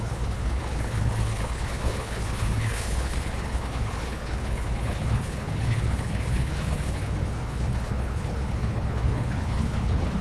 Lady's Island Drive, Beaufort, SC, USA - Supermarket Parking Lot
The parking lot of a Publix supermarket. Most of the sounds heard are traffic-related, although there are some other sounds as well.